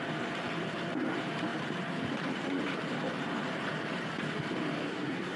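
Steady hum of street noise, with a few sharp clicks of camera handling.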